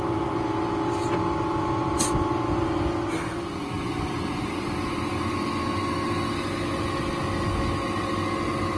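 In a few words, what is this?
machine hum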